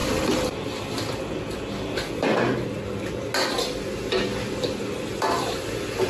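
A metal spatula knocking and scraping against a wok while fried chicken drumsticks are tossed in a thick honey-soy sauce. The sauce simmers steadily underneath, and the knocks come every second or so, the loudest a double clank about two seconds in.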